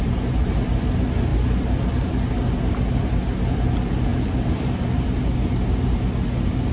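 Steady low rumble and hum of restaurant background noise, with a few faint clicks.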